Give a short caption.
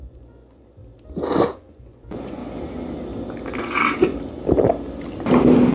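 Close-up eating sounds.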